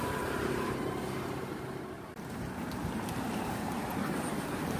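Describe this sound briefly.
Street traffic: steady noise of cars running past.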